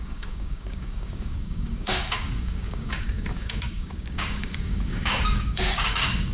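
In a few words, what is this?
ratchet wrench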